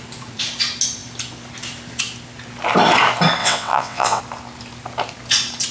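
Boiled crawfish being cracked and peeled by hand: scattered small clicks and crackles of shell, with a louder run of cracking about two and a half seconds in. A faint steady low hum runs underneath.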